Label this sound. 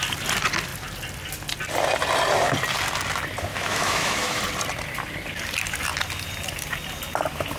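pouring water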